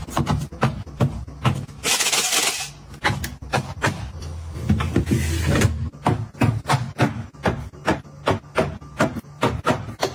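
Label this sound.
packages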